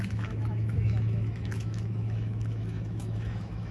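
A steady low hum with indistinct voices in the background.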